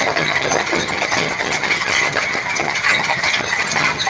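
Horse-drawn carriage rolling along behind its two-horse team of a Haflinger and an Appaloosa: hooves clip-clopping amid a steady rattle and clatter of the carriage and harness.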